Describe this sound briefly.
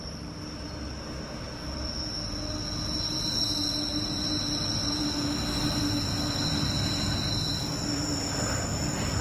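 Freight train of loaded coal hopper wagons rolling past close by.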